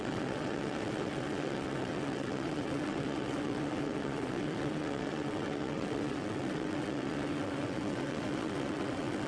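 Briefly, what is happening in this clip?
Cummins ISX diesel of a Kenworth T800 crane truck running steadily while the Altec crane's hydraulics work the boom and hoist line: a constant drone with a steady hum that never changes pitch.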